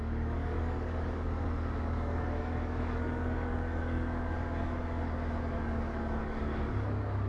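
Can-Am Outlander ATV engine running steadily as it rides along, with a dense rush of ride noise underneath; the engine note dips slightly near the end.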